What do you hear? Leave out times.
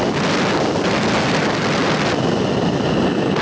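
Model airplane in flight, recorded on board: its motor and propeller run steadily under heavy wind rushing over the microphone.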